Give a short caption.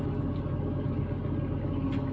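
Steady low drone of a fishing vessel's engine and deck machinery running, with a few short knocks.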